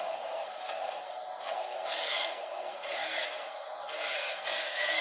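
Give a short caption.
Small electric drive motor and gearbox of a 1:20 Carson Mercedes-Benz Arocs RC truck running with a steady whir, the whine rising in pitch several times as the truck speeds up.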